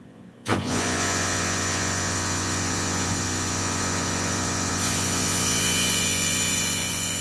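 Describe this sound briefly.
Table saw motor running steadily as a long ash board is ripped along the fence.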